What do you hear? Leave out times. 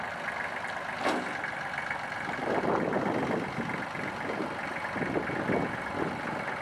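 Kubota L3400HST compact tractor's three-cylinder Kubota D1703 diesel engine running steadily while the front loader is worked.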